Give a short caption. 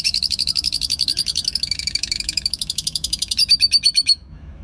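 Caged rosy-faced lovebirds calling.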